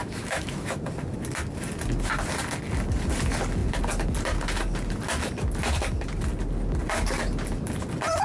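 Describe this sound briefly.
Scissors cutting through the packing tape and cardboard of a box: a run of irregular snips and crackles.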